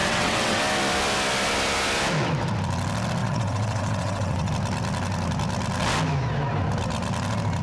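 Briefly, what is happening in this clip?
Supercharged engine of a two-wheel-drive pulling truck at full throttle, dragging a weight sled.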